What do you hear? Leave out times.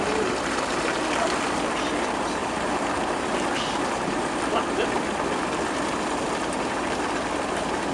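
Steady rushing hiss and splashing of a jet of water pouring from a steam locomotive onto the track ballast, with a few light knocks.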